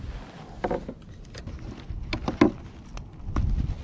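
Scattered knocks, clicks and rustling of handling on a kayak as a netted summer flounder is taken out of the landing net with plastic fish grips, with low wind rumble on the microphone.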